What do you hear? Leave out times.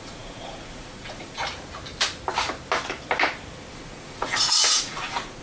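A stick knocking and scraping against a plastic jug of indigo dye vat as cloth is worked in the liquid.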